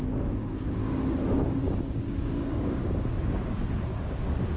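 Wind buffeting the microphone, with sea waves washing against the rocks underneath, and a faint steady hum that fades out about two and a half seconds in.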